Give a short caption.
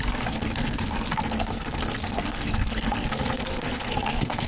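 Many thin streams of water falling from the clear tubes of a small cement tabletop waterfall fountain into its pebble-filled basin: a steady trickling and splashing with many small drops.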